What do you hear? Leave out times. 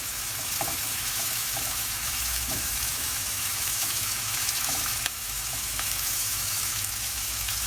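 Diced onion frying in oil and butter in a pan, a steady sizzle with a spatula stirring it and a few faint ticks scattered through. The onion is being softened without browning.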